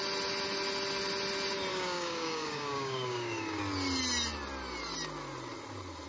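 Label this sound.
electric motor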